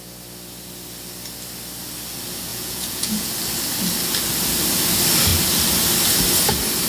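Steady hiss over a low electrical hum, slowly growing louder, with a few faint ticks.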